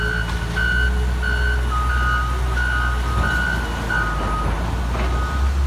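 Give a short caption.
Heavy construction machinery's diesel engines running with backup alarms beeping.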